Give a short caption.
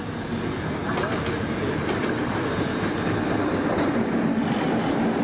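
Single diesel locomotive running light engine past at close range: steady engine drone with wheels clattering over the rail joints, growing louder as it passes.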